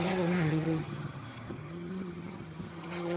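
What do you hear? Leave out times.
Peugeot 106 racing car's four-cylinder engine revving hard through hairpins, its pitch climbing under acceleration and falling back at lifts and gear changes. Several passes cut together.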